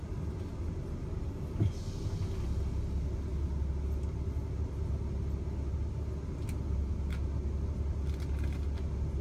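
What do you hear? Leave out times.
Interior rumble of a moving city bus: steady low engine and road noise heard from inside the cabin.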